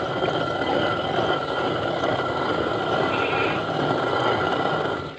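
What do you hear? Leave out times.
Hand-turned stone quern grinding maize and wheat, a continuous rough grating rumble of stone on stone.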